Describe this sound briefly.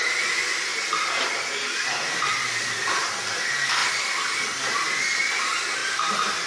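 1/28-scale electric RC cars running on a carpet track: the small electric motors whine over a steady hiss, their pitch rising and falling as the cars speed up and slow for the corners. A few sharp knocks.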